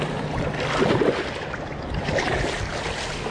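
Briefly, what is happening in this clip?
Shallow water splashing around hands and a released snook at the shoreline, over small waves lapping and wind on the microphone, with a steady low hum underneath.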